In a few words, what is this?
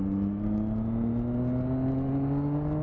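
motorcycle engine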